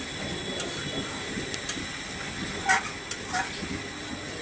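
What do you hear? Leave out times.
Beef and potato curry simmering in a metal karahi with a steady bubbling hiss, the meat almost braised down.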